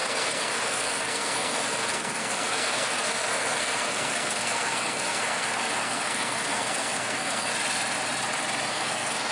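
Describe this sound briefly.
Bizon Rekord Z058 combine harvester running steadily while harvesting oats: its six-cylinder diesel engine together with the threshing machinery. The sound eases a little as the combine draws away.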